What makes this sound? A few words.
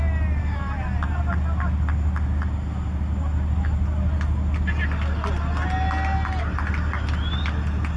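distant voices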